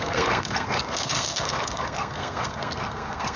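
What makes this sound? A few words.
dog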